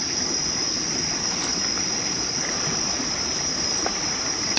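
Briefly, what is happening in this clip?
Insects buzzing steadily in one high, even band, with a few scattered sharp clicks over it.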